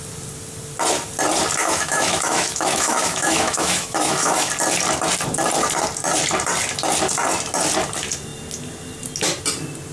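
A spoon stirring and scraping peanuts and chana dal around a metal kadai, a busy run of clinks and rattles over a low sizzle of them roasting in oil. The stirring starts about half a second in and stops a little before the end, with a couple of single clinks after.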